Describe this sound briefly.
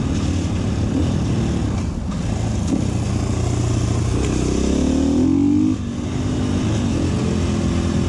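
Supermoto motorcycle engine under way, accelerating hard several times with its note rising in pitch and dropping briefly between pulls, over a steady rush of wind noise.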